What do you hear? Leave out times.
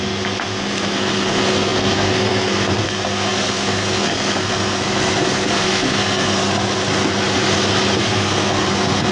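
Vegetables and chicken frying in a pot with a steady sizzle, while a wooden spoon stirs them and clicks and scrapes against the pot. A steady low hum runs underneath.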